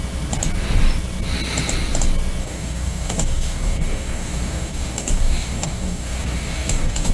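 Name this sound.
computer mouse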